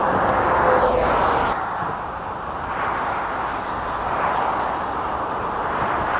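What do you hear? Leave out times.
Lorries and cars passing on a dual carriageway, a steady rush of tyre and engine noise.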